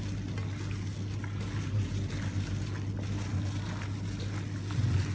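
Gloved hands kneading and massaging raw marinated pork chunks in a stainless steel bowl: irregular wet squishing and the rustle of plastic gloves, over a steady low hum.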